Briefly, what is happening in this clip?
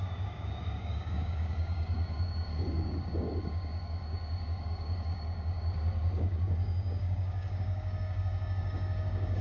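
KORAIL diesel locomotive no. 7409 hauling a passenger train, its engine running with a loud low rumble that grows louder as it draws near.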